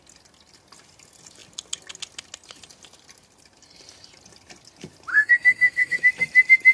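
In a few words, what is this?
whistle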